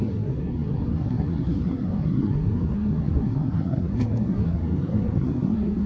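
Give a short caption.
Steady cabin noise of a Boeing 787-10 airliner in cruise: a low rumble of engines and airflow heard inside the cabin, with a few faint clicks.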